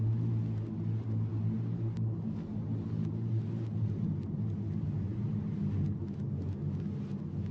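A loud, steady low rumble with a humming, engine-like pitch. It starts abruptly and tapers off near the end, with a few faint clicks in it.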